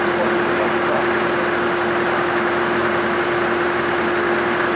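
Tractor running a Tajfun forestry winch, its engine running steadily at a constant speed with an unchanging hum.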